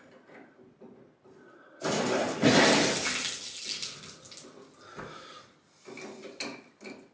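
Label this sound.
faucet water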